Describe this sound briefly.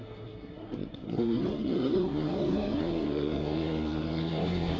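Suzuki LT500R Quadzilla's two-stroke single-cylinder engine revving up and down again and again under throttle while the quad is ridden.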